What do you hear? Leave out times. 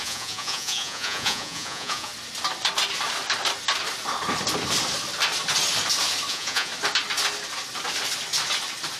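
Kegel Pin Shine bowling-pin cleaning machine running steadily, with irregular knocks and scrubbing as bowling pins are worked in its sudsy tub.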